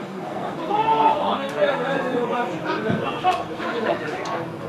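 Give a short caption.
Football players' voices on the pitch: shouts and calls to each other, overlapping and heard from afar, with a few sharp knocks of the ball being kicked.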